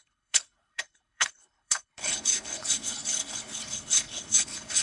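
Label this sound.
rooster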